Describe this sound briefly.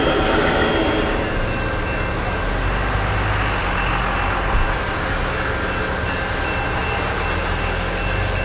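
Amtrak Superliner passenger train rolling away over the rails.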